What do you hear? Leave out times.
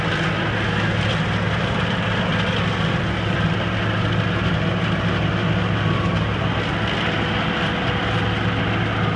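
John Deere 3720 compact tractor's diesel engine running steadily under load while its Fieldmaster GMM180 gear mower shreds gorse and scrub, wood splintering through the constant engine drone.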